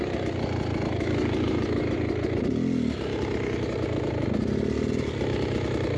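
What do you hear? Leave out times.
Dirt bike engine revving in repeated short bursts and dropping back between them, as the bike is worked at low speed over fallen logs and brush.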